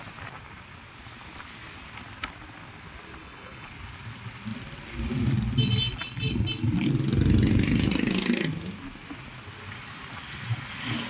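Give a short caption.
Engine and road noise of traffic heard from a moving motor scooter.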